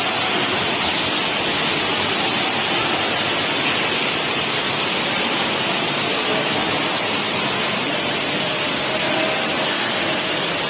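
Steady rushing of water from an artificial waterfall cascading over rocks, an even hiss that holds one level without a break.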